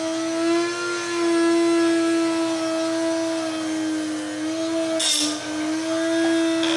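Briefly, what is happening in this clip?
Kahchan spindle drink mixer running at a steady pitch, its spindle whipping instant coffee, sugar and water into foam in a stainless steel cup.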